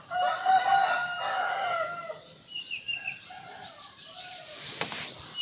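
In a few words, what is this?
rooster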